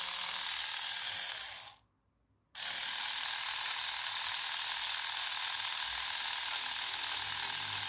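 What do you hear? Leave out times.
Dearling 3-in-1 epilator set's small battery motor driving its rolling foot-file head.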